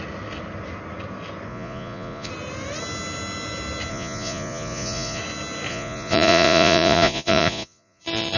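Homemade high-voltage electric fishing inverter (12 V to 1200 V AC) buzzing while its electrode sits in water: a steady electrical buzz made of several held tones, wavering in pitch for a couple of seconds, then jumping much louder about six seconds in and cutting out briefly twice near the end.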